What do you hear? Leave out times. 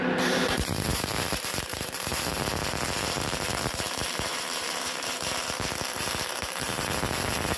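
MIG welding arc from a MIG 350N-GKR welder on steel plate, with shielding gas.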